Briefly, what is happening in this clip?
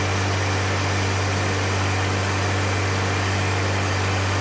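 Massey Ferguson 1190 tractor's engine running steadily with a strong low hum.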